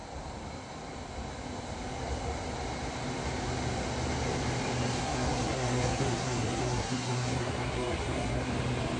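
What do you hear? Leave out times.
SRT Red Line electric commuter train, a Hitachi electric multiple unit, running in alongside a station platform.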